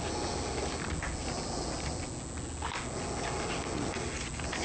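Construction paper being folded and pressed flat by hand: soft scattered rustles and light taps, one sharper tap about three seconds in.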